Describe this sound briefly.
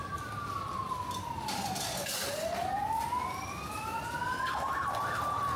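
Emergency vehicle siren wailing.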